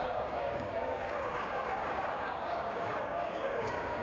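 Basketball dribbled on a hardwood court over a steady murmur of arena crowd voices.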